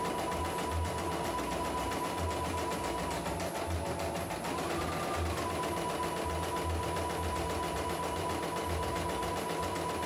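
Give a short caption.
CNY E900 portable computerised embroidery machine stitching out a design in its hoop: a fast, steady needle chatter over a motor whine.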